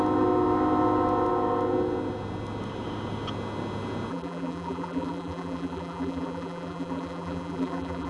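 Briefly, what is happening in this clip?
Approaching freight locomotive's air horn sounding a chord of several notes in long blasts.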